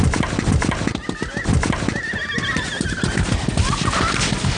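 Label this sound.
balloon explosion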